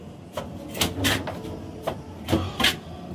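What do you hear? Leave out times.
Mason's trowel scraping and pressing cement plaster onto a concrete ceiling, in irregular strokes with sharp taps between them.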